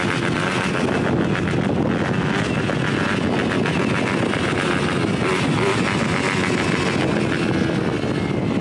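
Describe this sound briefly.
Dirt bike engine running hard through a long wheelie.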